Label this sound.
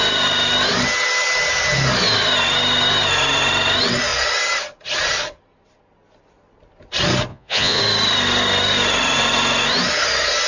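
cordless drill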